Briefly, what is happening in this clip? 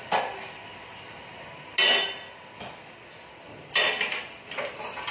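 Stainless steel cookware clanking: four knocks and clinks of metal on metal.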